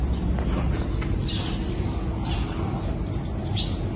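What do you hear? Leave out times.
Outdoor ambience.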